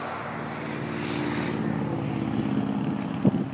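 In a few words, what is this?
engine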